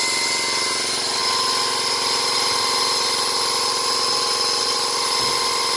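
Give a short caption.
Vitap Alfa 27T multi-spindle boring machine running.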